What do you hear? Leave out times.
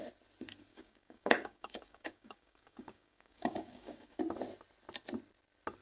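Irregular kitchen handling sounds: short rustles, clicks and knocks coming and going.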